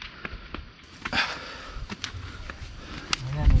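Footsteps on a narrow dirt path through undergrowth: scattered soft clicks and scuffs, with a short rustle of leaves about one and a half seconds in and a low rumble on the microphone from about a second in.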